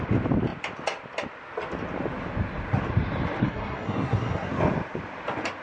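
Metal clicks and clinks as a nut and washer are fitted and tightened with a socket wrench against a stainless steel sheet-metal bracket, over a steady workshop hum. The sharpest clicks come in a cluster about half a second in, with a couple more near the end.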